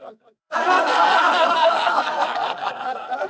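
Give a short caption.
Many voices laughing and chattering at once, with no single voice standing out.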